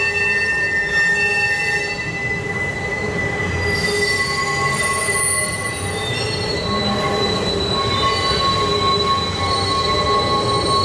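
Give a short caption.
Steel train wheels squealing against the rails on a sharp curve: several high, steady tones overlapping.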